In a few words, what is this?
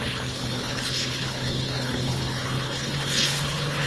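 tractor engine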